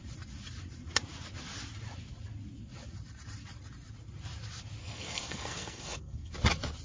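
Nylon tent fabric rustling as a tube LED light is handled and pressed against it, with a sharp click about half a second in and a louder one near the end. A low steady rumble runs underneath.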